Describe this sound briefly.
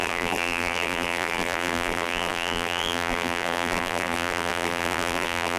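Studio audience applauding steadily.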